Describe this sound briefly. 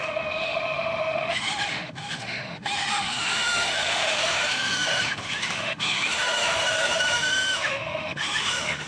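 Toy State CAT remote-control toy excavator's electric gear motors whining, the pitch wavering and stopping and starting as the arm is worked.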